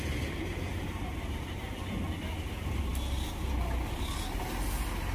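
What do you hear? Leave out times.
Low, steady rumble of heavy vehicles running, buses and trucks idling in the queue to board a ferry.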